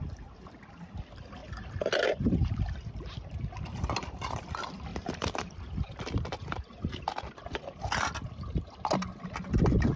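Water sloshing and splashing, broken by many small irregular splashes and knocks as small toy cars are moved through it and dropped into it, with louder splashes about two seconds in and again near the end.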